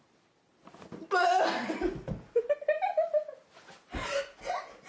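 Teenage boys shouting and laughing during a pillow fight, with two dull thumps about two and four seconds in.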